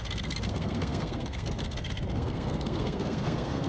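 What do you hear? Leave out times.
North American T-28 Trojan's radial piston engine and propeller running steadily at taxi power as the aircraft taxis past.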